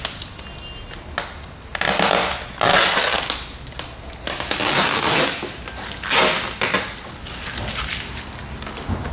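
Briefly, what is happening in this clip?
Sellotape being peeled off a cardboard carton in about half a dozen noisy rips.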